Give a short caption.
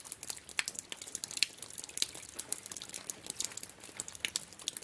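Water dripping.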